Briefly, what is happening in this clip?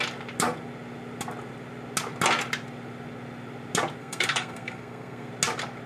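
Jiffy Pop popcorn kernels popping in their aluminium pan inside a running microwave oven.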